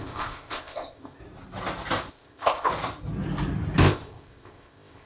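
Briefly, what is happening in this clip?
Dishes and metal cutlery clattering and clinking.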